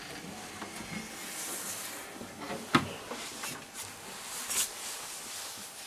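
Camera handling noise and fabric rustling as a dark hooded jacket brushes right against the camera, with one sharp knock about three seconds in.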